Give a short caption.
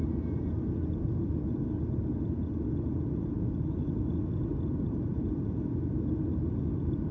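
Steady cabin roar inside a Boeing 737-800 climbing after takeoff: the CFM56-7B turbofan engines and the rush of air over the fuselage, heavy and low-pitched, with a faint steady high whine above it.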